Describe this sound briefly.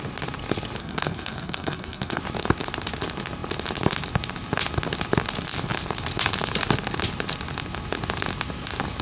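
Small fire crackling in a bundle of dry grass stalks.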